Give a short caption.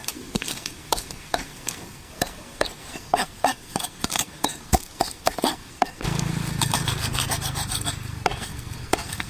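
Knife blade working a whole fish on a wooden chopping block.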